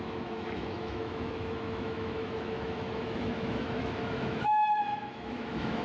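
Indian Railways electric locomotive hauling an express train into a station, its steady rumble growing louder as it approaches. One short horn blast sounds a little under five seconds in.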